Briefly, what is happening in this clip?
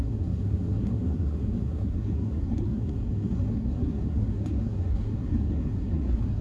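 Boeing 737-800's CFM56 turbofan engines running at takeoff thrust, heard from the cabin over the wing as the plane accelerates down the runway: a loud, steady low rumble with a high engine whine held at one pitch.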